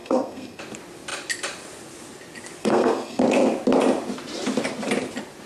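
Plastic LEGO parts clicking and knocking as a LEGO floodgate model is worked by hand on the game mat: a few light clicks, then three sharp knocks about half a second apart around the middle, each with a short rattle.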